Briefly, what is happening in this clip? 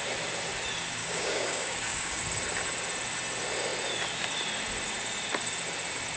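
Outdoor ambience of insects chirping steadily.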